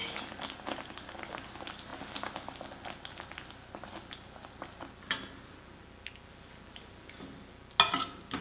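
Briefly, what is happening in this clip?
Eggplant simmering in soy-and-dashi broth in a frying pan: a steady bubbling and crackling.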